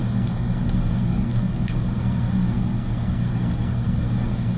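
A low steady hum under a few faint clicks from a Revo Warden assisted-opening folding knife being handled, with one sharper click about two seconds in as the blade is folded shut.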